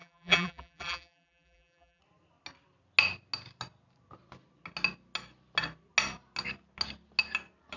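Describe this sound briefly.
Metal spoon clinking and scraping against a ceramic plate while eating: many quick, sharp taps in irregular runs.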